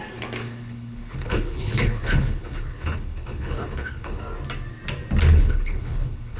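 Irregular clicks, knocks and scraping of metal and plastic trim parts being handled and fitted onto a Grohe handheld shower control valve, with one loud knock about five seconds in.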